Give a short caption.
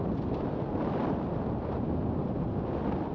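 Wind rushing over the microphone and road rumble from a Milan Mk4 velomobile rolling at about 45 km/h on a rough road surface, with a few brief knocks from bumps.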